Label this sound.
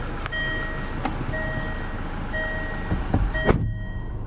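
car warning chime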